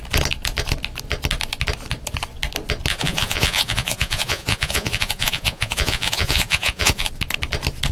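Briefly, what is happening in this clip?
Typing on a stock Cidoo x FinalKey V65 R2 mechanical keyboard with Quark linear switches and DS Cherry Frosted keycaps: a rapid, unbroken stream of key strokes.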